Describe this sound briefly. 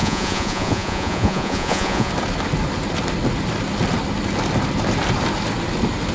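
Rain and wind with a steady low rumble.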